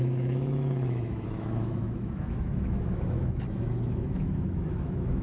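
A car engine running loudly and steadily, its pitch rising slightly and settling back about half a second in.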